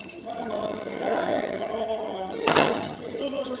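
A man speaking in theatrical dialogue, with one short, sharp impact about three-quarters of the way through.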